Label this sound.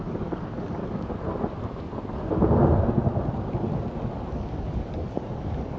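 rumble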